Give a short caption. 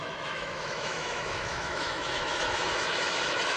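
Jet engine of a radio-controlled BAE Hawk model jet.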